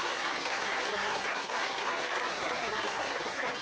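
Audience applauding after a poetry reading, the clapping dying away near the end.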